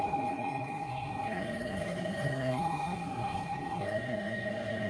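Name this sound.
level-crossing alarm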